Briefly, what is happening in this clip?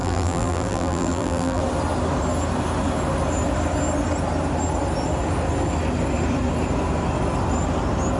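Wirtgen W 210 Fi cold milling machine running steadily while milling asphalt.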